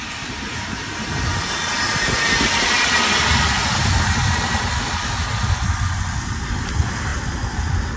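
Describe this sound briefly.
Strong storm wind gusting against a phone's microphone.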